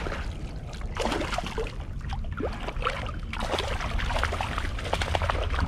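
Water splashing and dripping close by: quick, irregular small splashes and trickles, over a low steady rumble.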